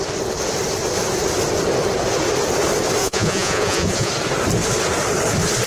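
The 25 hp Mercury outboard on a small three-point hydroplane running at speed across the water, buried in heavy wind noise on the microphone. There are a few low thumps in the second half.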